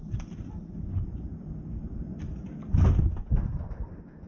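Bird wings flapping in a sudden loud flurry about three seconds in, with a second smaller flap about half a second later, as a young crow takes off from the feeder and a pigeon flutters. Before that, a few light taps and clicks of the crow pecking at food on a metal tray.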